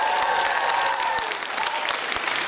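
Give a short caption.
Audience applauding.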